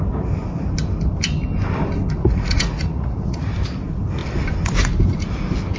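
Small, scattered metallic clicks and clinks as valve keepers are set into a compressed valve spring retainer on an LS engine with a long thin tool, over a steady low background noise.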